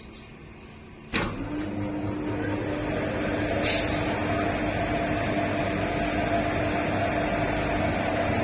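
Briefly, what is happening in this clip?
WAG5 HA electric locomotive cold start.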